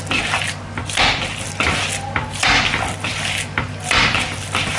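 Ground fish paste slapped by hand against the inside of a plastic mixing bowl: three firm thwacks about a second and a half apart, with lighter knocks between them. The paste is being beaten to make it springier.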